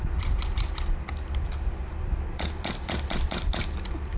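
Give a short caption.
Airsoft guns firing in quick strings of sharp cracks.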